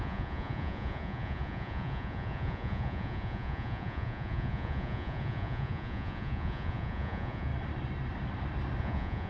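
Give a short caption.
Freight train of tank cars rolling past: a steady rumble of steel wheels on rail that does not let up.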